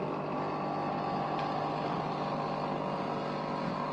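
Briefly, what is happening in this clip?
Märklin H0 electric model locomotive running slowly on metal track, pulling coaches. Its motor whines in several steady tones over the rumble and rattle of its wheels.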